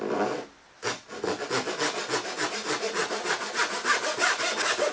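Handsaw cutting across a 3/4-inch wooden board along a marked pencil line: one short stroke, a brief pause, then quick, even back-and-forth strokes.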